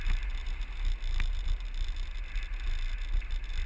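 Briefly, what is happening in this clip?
Land yacht sailing across a hard dry lakebed: wind buffeting the mounted camera's microphone as a steady, fluctuating low rumble, over a constant hiss of the wheels rolling on the lakebed.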